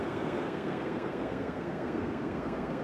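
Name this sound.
ocean waves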